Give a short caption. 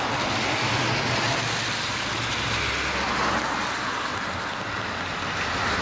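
Traffic on a rain-wet street: a car's tyres hiss past on the wet road.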